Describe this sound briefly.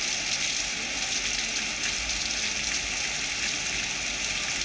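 Heavy monsoon rain pouring down, a steady even hiss of rain on roofs and a wet street.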